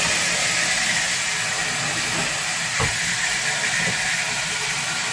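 Water running steadily from a kitchen tap into a pot, a constant rushing hiss that stops abruptly when the tap is shut, with a light knock about three seconds in.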